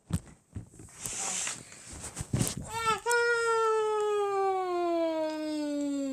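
Clicks and rustling from the microphone being handled. About halfway through, a child's voice holds one long note for about three seconds, slowly falling in pitch.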